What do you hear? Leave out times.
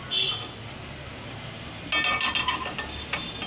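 Metal cookware knocking and clinking as an iron tava and a pot are handled on a gas stove.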